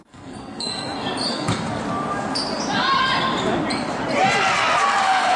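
Live gym sound of a girls' basketball game: the ball bouncing on the hardwood court, short high sneaker squeaks and voices calling out. It cuts in after a brief gap near the start.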